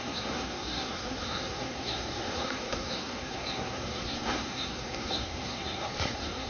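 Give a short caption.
Rural outdoor ambience: a steady high insect drone under a soft hiss.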